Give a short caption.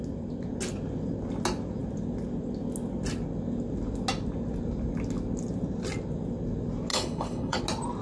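Metal spoon and tongs clinking against a glass jar and a glass bowl as pickled chiles are scooped into the jar: about ten scattered sharp clinks.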